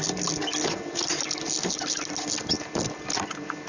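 Irregular light clicks and small metallic rattles of hand tools and fittings as the bolts of a plastic thermostat housing are snugged down by hand, over a faint steady hum.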